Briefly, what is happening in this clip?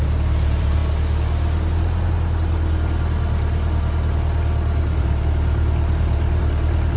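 Tractor engine running steadily while it lifts and places round hay bales onto a feed wagon, its pitch and level changing abruptly a few times.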